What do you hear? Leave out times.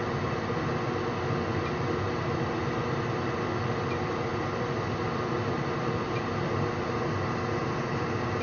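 Concord gas furnace running with its burners lit and circulating blower on: a steady rush with several steady hum tones.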